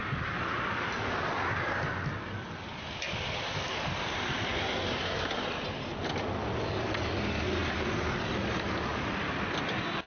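Steady road traffic noise, vehicles swelling and fading as they pass; the sound drops out for a moment near the end and comes back quieter.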